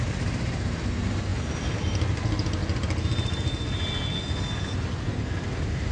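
Steady low rumble of heavy diesel vehicles: a bus running slowly through floodwater, with an excavator and a backhoe loader nearby, and a faint thin high tone near the middle.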